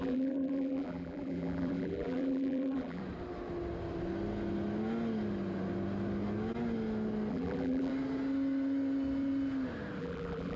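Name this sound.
snowmobile engine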